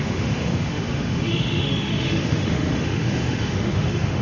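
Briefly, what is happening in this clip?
Busy street traffic, mostly motorbikes running past in a steady stream.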